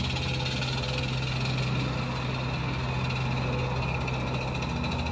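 Small 7/8ths-scale live-steam garden-railway locomotive running toward the microphone, its exhaust a rapid, even chuffing that grows louder near the end.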